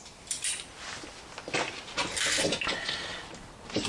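A few scattered metallic clicks and clinks as gloved hands handle and fit bolts and parts on a car's front suspension.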